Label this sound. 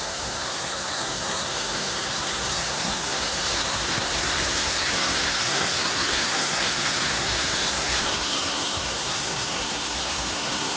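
running water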